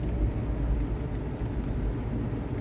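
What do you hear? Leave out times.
Steady low rumble of road and tyre noise inside a Chevrolet Corvette C8 Z06's cabin while driving on wet pavement.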